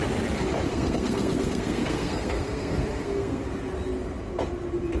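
Kishigawa Line electric train running on the rails: a steady, loud rumble with a held tone and a few sharp clicks.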